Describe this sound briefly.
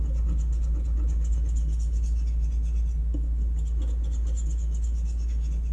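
Steel knife blade stroked back and forth across the 6,000-grit side of a combination sharpening stone.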